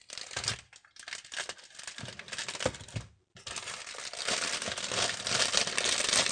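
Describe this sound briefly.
Clear cellophane wrapping crinkling and rustling as it is untied and pulled open by hand.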